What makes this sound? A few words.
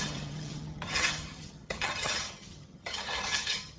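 dry leaves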